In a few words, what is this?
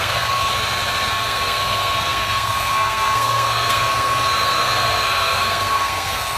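heat gun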